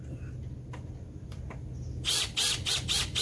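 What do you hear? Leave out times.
Power drill driving a screw into the wooden fence frame.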